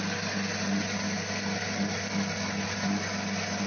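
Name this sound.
electric pump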